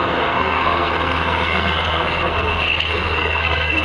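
Sikorsky Black Hawk helicopter flying low overhead, its twin turboshaft engines and rotors making a steady, deep, heavy noise, with a high turbine whine that becomes clearer about halfway through.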